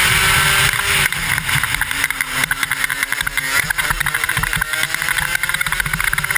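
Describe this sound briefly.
125cc two-stroke racing kart engine driven hard around a circuit: its pitch drops as the driver lifts and brakes for corners and climbs again as it accelerates out, several times over.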